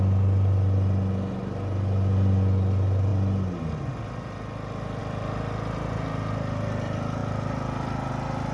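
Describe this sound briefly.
Ride-on lawn tractor running while mowing grass.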